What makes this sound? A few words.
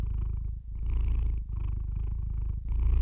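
cat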